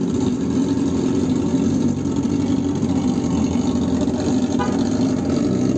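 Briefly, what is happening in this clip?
Yamaha R6's inline-four engine running through an Akrapovic megaphone exhaust, holding a steady idle.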